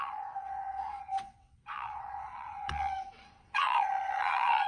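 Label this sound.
dog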